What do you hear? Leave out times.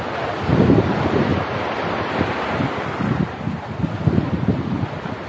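Small waves washing up onto a sandy beach.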